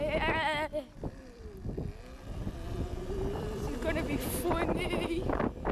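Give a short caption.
Electric dirt bike ridden over rough grass and a dirt track, heard from its own mount: wind on the microphone and a steady rumble from the bumpy ground.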